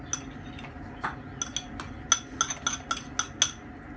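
Tableware clinking: about a dozen light, sharp clinks with a short metallic ring, coming quickly one after another through the middle.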